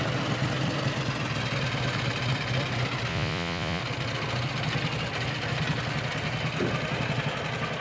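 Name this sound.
motorcycle engine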